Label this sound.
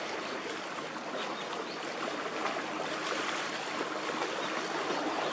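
water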